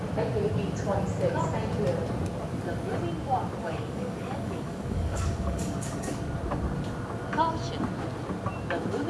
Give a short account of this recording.
waiting for a flight to Los Angeles, on a layover from Pittsburgh, after installing the Svalbard show at the Center for PostNatural History.